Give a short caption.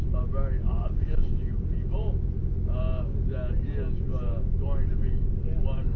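Steady low drone of a running vehicle, with a person talking over it.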